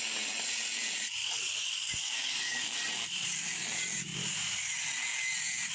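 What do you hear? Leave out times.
Handheld electric angle grinder with a thin disc cutting into the metal shell of a motorcycle muffler, running as a steady high-pitched grinding screech with brief dips as the disc bites and shifts. The muffler is being cut open so its insides can be removed.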